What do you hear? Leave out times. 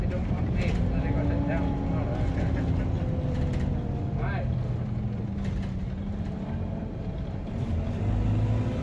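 Diesel bus engine and drivetrain heard from inside the passenger cabin while the bus drives along, a steady low rumble with the engine note climbing and dropping several times as it speeds up and eases off.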